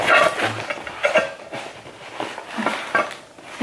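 A small cardboard box being handled and opened, with irregular rustles, scrapes and light knocks.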